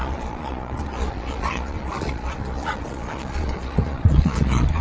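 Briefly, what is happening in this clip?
German shepherd puppy and adult dog at play.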